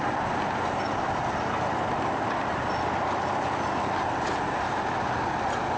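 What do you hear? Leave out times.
Steel wheels of a 7.5-inch gauge miniature train rolling steadily along the rails, a continuous rolling rumble with a low steady hum underneath.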